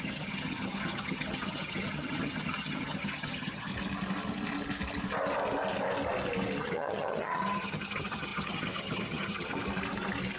caprauna, piazza sant antonio, village water fountain
soundmap international: social ambiences/ listen to the people in & outdoor topographic field recordings